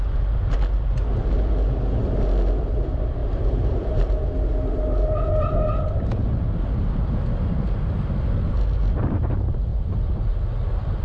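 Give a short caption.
Steady rushing noise of a bicycle ride: wind on the camera microphone and rolling noise.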